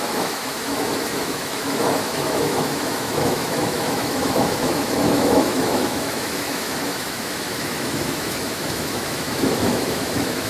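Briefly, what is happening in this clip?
Steady rain falling.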